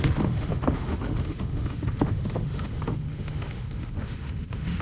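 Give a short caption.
Wind rumbling on the microphone and water lapping against a fishing kayak's hull while a hooked fish is reeled in.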